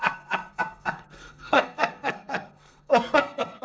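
A man laughing, a quick run of short chuckles, about four a second, each dropping in pitch, with a brief pause partway through.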